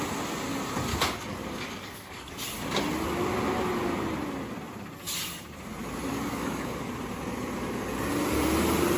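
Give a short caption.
Natural-gas automated side-loader garbage truck working its hydraulic arm: the engine and hydraulic pump whine rises and falls in pitch several times as carts are lifted and dumped. Sharp clanks of the carts and arm, and hisses from the air brakes, come and go over the running engine.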